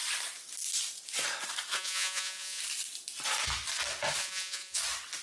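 Packaging crinkling and rustling as a wrapped item is handled and unwrapped, with a few dull knocks about four seconds in.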